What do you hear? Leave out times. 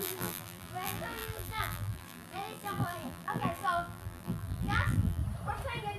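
Children's voices calling out and squealing at play, with low thumps from bouncing on a trampoline mat scattered through.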